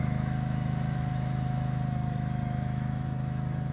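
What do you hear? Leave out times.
Small engine of a ride-on greens roller running steadily as the machine rolls across the green, with a steady high whine over the engine hum.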